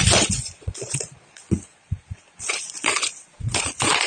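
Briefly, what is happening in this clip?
Plastic wrapping and the foil-lined thermal delivery bag crinkling and rustling in irregular bursts as they are handled and unfolded by hand.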